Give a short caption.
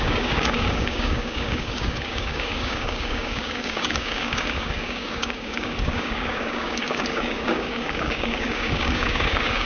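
Wind buffeting the microphone of a camera on a moving mountain bike, over the rumble of its tyres rolling on a dirt road.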